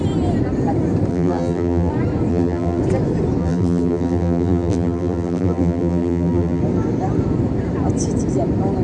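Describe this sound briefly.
Steady cabin noise of a jet airliner in flight, heard beside the wing-mounted engine: a constant rush of engine and airflow with a faint steady hum. Low murmur of passengers' voices underneath, and a few short high-pitched squeaks.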